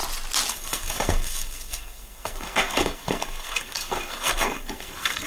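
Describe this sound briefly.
Foil trading-card packs, 2018-19 Panini Prizm retail, being torn open by hand. The wrappers crinkle throughout.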